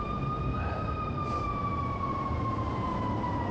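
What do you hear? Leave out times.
A siren wailing in slow sweeps.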